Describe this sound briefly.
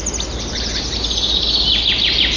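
Several songbirds chirping and singing at once over a faint steady background hiss, with many rapid trills that keep overlapping and coming back.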